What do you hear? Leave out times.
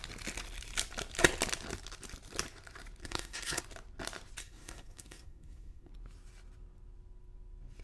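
Foil trading-card pack wrapper being torn open and crinkled by hand.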